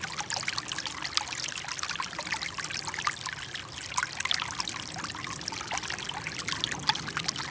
gently running creek from remains of old sulfur mines
Alameda County, California, United States of America